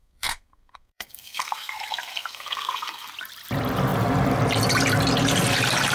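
Water poured into an aluminium saucepan, the stream growing steadily louder as the pan fills and stopping near the end. Two short clicks come just before it starts.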